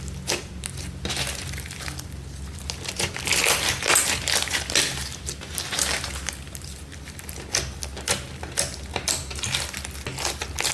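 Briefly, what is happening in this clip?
Hands squishing, folding and stretching thick slime mixed with small beads, giving bursts of crackling, popping clicks.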